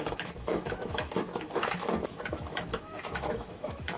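Fingernails picking at and tearing open a small perforated cardboard advent-calendar door: a run of sharp scratchy clicks and snaps, with three louder snaps in the first half.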